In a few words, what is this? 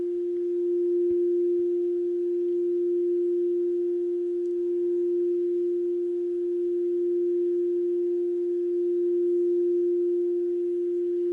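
singing bowl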